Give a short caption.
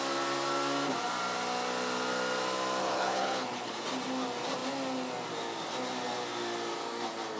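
A touring race car's engine revving hard through the gears.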